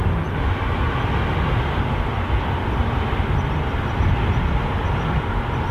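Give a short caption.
Steady low rumble of harbour background noise while a large tanker moves slowly past.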